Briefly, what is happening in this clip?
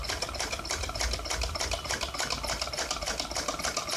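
Homemade soft-drink-can Stirling engine running.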